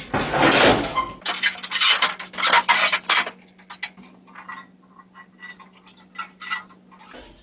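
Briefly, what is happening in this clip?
Clunks and rattles from the body panels and hinged seat of an Elektron scooter as they are opened and handled, in several bursts.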